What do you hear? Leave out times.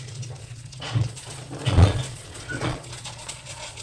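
Chocolate sprinkles being shaken from a small bowl onto a cream-topped cake: light scattered rustling.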